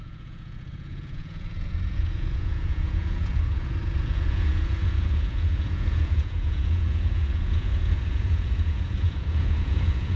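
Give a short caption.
Ducati Multistrada motorcycle accelerating on the road, its engine note rising in short steps through the gears.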